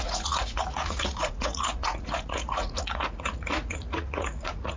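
Chewing a mouthful of raw dotted gizzard shad sashimi eaten bones and all: a quick, irregular run of crunches and wet clicks.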